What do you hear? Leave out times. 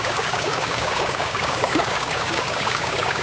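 Heavy rain pouring onto a flooded road, a dense steady rushing hiss with water running and splashing over the road.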